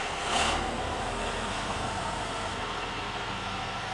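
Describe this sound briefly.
Diesel engine of a 2002 Mait HR130 drilling rig running steadily.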